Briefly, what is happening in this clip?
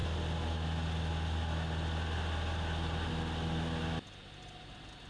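Cessna 172M's four-cylinder Lycoming engine and propeller running at full power on the takeoff roll, a loud, steady drone.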